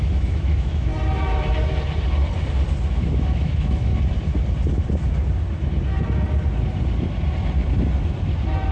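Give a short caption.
Two diesel-electric freight locomotives, an EMD SD70ACU and a GE AC4400CW, working at full power to pull a heavy train up a grade, with a deep, steady engine rumble and rolling rail noise.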